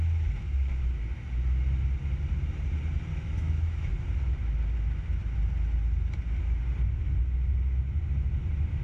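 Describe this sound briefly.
Heavy low rumble of a car on the move, heard through a GoPro mounted on its front bumper: road and engine noise with wind buffeting the microphone.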